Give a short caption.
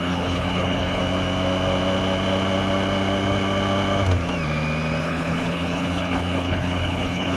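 Yamaha FZ-09 motorcycle's three-cylinder engine pulling away.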